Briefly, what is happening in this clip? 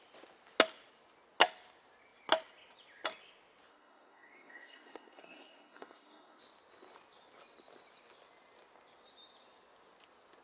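A wooden club striking an upright wooden pole.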